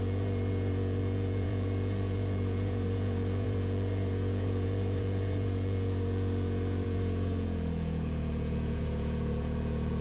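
Polaris RZR Pro XP side-by-side's engine running steadily at low trail speed. Its note drops a step about eight seconds in as the revs come down.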